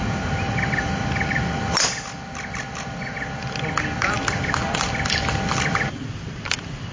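A golf driver striking a ball off the tee: one sharp, loud crack about one and a half seconds in.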